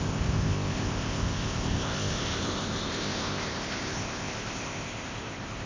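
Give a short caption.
Ocean surf breaking and washing in a steady rush.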